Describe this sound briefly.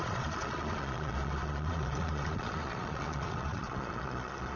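Case International 956XL tractor's six-cylinder diesel engine running steadily as it tows a twin-rotor hay rake past at working speed.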